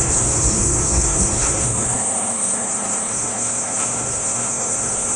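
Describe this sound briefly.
Cicadas calling in one steady, high, continuous drone over the low rumble of street traffic.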